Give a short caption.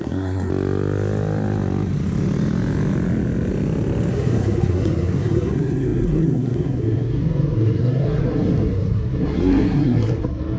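Motorcycle engine running under way.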